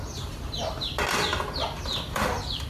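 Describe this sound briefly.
Aluminium pot handled and set down on a portable gas stove.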